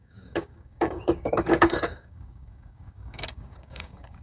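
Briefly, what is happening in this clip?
Screwdriver prying and scraping at the parking brake cable and its fastener on the rear subframe, giving scattered clicks and knocks.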